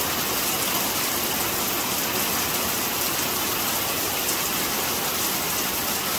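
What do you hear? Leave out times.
Heavy rain pouring down.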